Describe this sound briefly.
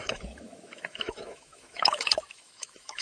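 Water sloshing and splashing around a half-submerged action camera, heard partly from under the surface, in irregular bursts.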